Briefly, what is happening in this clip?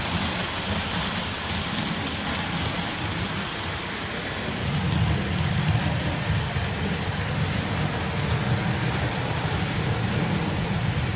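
HO-scale model trains running on the layout: a steady rushing rumble of wheels on rail and motor hum.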